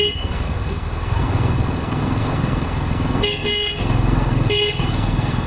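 A vehicle horn honks three short times, once near the start and twice about three and a half and four and a half seconds in, over a steady low rumble of engine and wind.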